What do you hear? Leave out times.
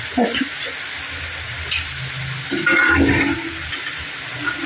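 Boondi frying in hot oil in a kadai, a steady sizzle, with a metal ladle knocking and scraping against the pan a few times as the fried boondi is scooped out.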